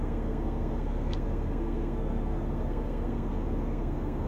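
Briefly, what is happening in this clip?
Peterbilt 389's diesel engine idling steadily, heard from inside the sleeper cab, with a few faint clicks.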